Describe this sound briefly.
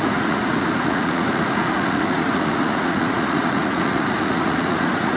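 Semi-hollow electric guitar played through heavy distortion: a steady wall of noise with no clear notes.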